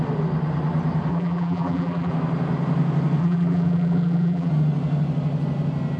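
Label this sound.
bus engine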